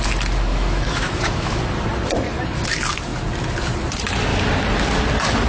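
Egg shells being cracked one after another against the rim of a metal egg-bread mold: a series of short, sharp cracks at irregular intervals over a steady low hum.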